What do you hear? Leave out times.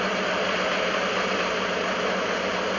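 Steady drone of an idling engine with several held tones, unchanging throughout.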